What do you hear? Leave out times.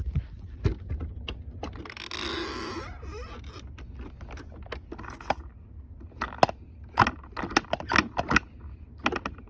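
Handling noise from small hard objects.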